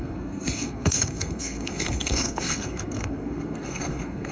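Hands handling sleeved Pokémon trading cards: faint plastic rustling and small clicks, with one sharper click about a second in.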